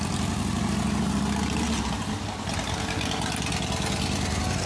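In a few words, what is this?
vehicle engine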